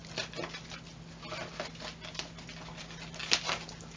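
Wrapping paper crinkling and tearing in irregular rustles as a Shetland Sheepdog tugs and chews at it, with one sharper crackle about three and a half seconds in.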